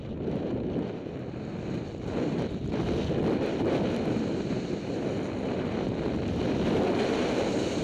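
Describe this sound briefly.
Wind rushing over a skier's camera microphone during a downhill run, mixed with the hiss of skis on snow.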